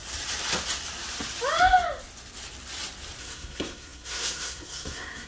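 Tissue paper rustling and crinkling as it is pulled out of a paper gift bag. About one and a half seconds in, a single short rising-and-falling voiced sound, like an "ooh", cuts through it.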